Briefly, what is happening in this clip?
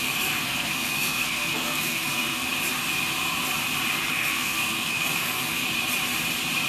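Horizontal band saw of a trolley sawmill running and cutting through a log, a steady whine over constant machine noise.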